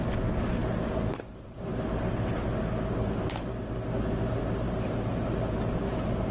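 A baseball pitch popping into a catcher's mitt about a second in, with a fainter click about two seconds later, over a steady background noise.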